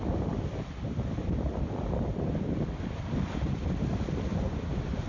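Atlantic Ocean waves surging and splashing against a rocky shore, a continuous rush of surf with wind buffeting the microphone.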